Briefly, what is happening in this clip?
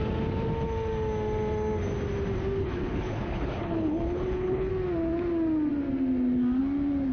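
Suzuki GSX-R1000R inline-four engine running hard on track, heard from on board.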